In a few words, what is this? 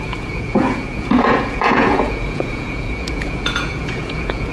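dishes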